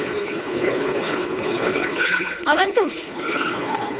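A young child's high voice vocalising, with a quick falling squeal just before three seconds in.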